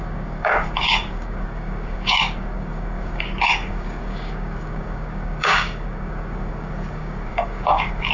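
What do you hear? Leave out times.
A large knife slicing through raw beef and striking a cutting board in short, irregular strokes, about eight cuts as a piece of meat is trimmed.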